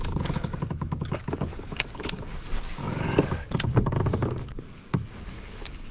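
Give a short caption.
Clothing and gear being handled aboard a plastic fishing kayak: rustling, buckle clicks and knocks on the hull, with heavy rumbling handling noise on the microphone. Later comes the ticking of a baitcasting reel being cranked to retrieve a spinnerbait.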